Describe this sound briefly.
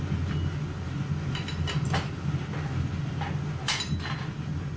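Steady low roar of foundry equipment running, most likely the aluminium melting furnace's burner blower.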